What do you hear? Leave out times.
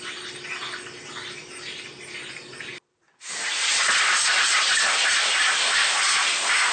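A flat block rubbed back and forth across a steel milling-machine table, a dry scraping hiss.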